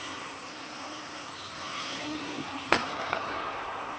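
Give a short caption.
Propeller and motor of a Leadfeather SkyCart RC flying model, a whine that rises and falls in pitch as the throttle changes.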